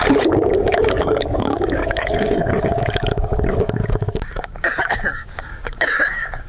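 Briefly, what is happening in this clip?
Sea water sloshing and splashing over a camera at the wave surface as it dips under and comes back up, the sound turning muffled and gurgling while it is underwater.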